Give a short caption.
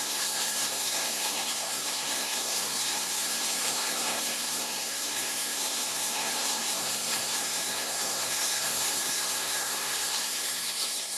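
Wood-Mizer LT15 portable band sawmill running, its band blade cutting along a log with a steady sawing noise.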